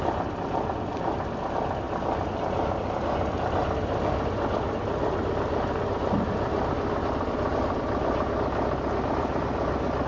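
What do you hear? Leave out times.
Scania 140 Super's 14-litre turbocharged V8 diesel running steadily at idle.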